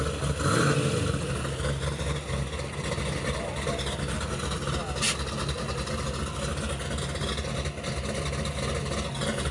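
Supercharged, nitrous-fed small-block Chevrolet V8 in a 1966 Impala idling with a steady low rumble as the car creeps forward after its burnout. A single sharp click about halfway through.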